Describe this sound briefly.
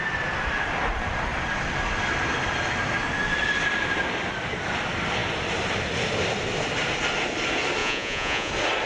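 Boeing 767-300ER twin-jet airliner flying low overhead on final approach.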